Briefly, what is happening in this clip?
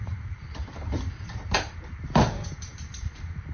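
RV refrigerator doors being unlatched and swung open: a series of sharp clicks and knocks from the plastic latch handles and doors.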